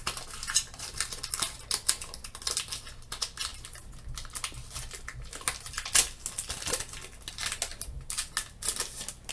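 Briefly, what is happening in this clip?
Shiny foil Pokémon booster-pack wrapper crinkling and crackling in the hands as it is peeled open.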